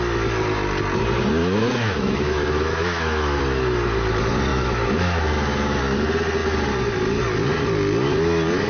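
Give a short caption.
Two-stroke dirt bike engine running under way, its pitch rising and falling over and over as the throttle is worked.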